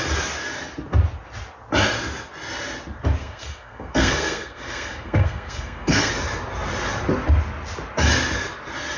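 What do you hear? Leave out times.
A man breathing hard and rhythmically through sit-ups.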